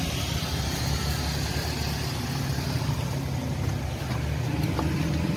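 Steady engine rumble of road traffic running close by, with a few faint light clicks.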